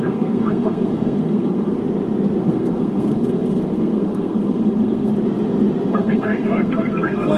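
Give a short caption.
Boeing 717 flight-deck noise on final approach with the landing gear down: a loud, steady rush of airflow and engine noise.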